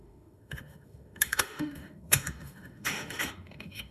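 Ring-pull lid of a tin of chopped tomatoes being opened: a few sharp metallic clicks as the tab is lifted and the seal pops, then a short scraping tear as the lid peels back near the end.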